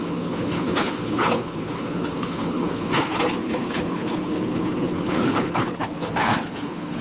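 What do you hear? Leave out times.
Diesel engines of JCB 3DX backhoe loaders running steadily under load, with irregular sharp knocks and clanks as the backhoe bucket strikes and drags broken bridge masonry and stones.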